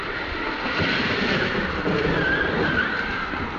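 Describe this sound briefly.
Losi Lasernut U4 RC truck running: its brushless electric motor whines, rising and falling in pitch as it speeds up and slows, over the rough noise of its tyres on the ground.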